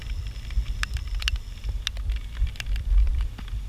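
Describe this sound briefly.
Wind rumbling and buffeting on the microphone of a camera riding along on a bicycle, with many small clicks and ticks from the moving bike throughout.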